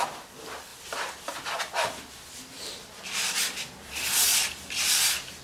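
Bristle brush scrubbing thick oil paint onto a stretched canvas in a series of short, scratchy strokes, several coming quickly in the second half.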